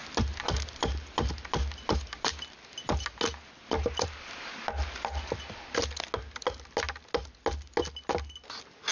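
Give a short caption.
Small hatchet chopping into a stick of wood held on a wooden plank, splitting it into kindling.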